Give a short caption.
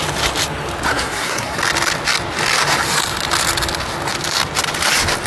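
Padded nylon shelf partition inside an insulated delivery backpack being pulled and shifted by hand.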